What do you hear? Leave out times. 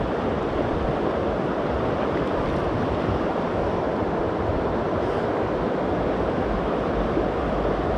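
Steady rushing of a trout stream running high, full of water.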